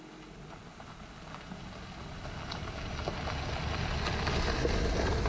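Jeep Renegade with its 1.0-litre three-cylinder turbo petrol engine driving on a gravel road, engine and tyre noise growing steadily louder as it approaches and passes close by.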